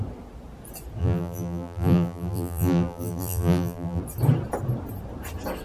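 Lightsaber with a Nano Biscotte soundboard being spun in repeated twirls: its hum swells into a swing sound on each pass, about once every three-quarters of a second.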